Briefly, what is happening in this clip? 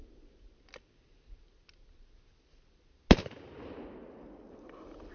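Gunshots.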